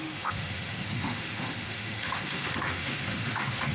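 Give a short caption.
A hammer tapping on the seam strip between two table boards, driving it into the slot. A few single taps.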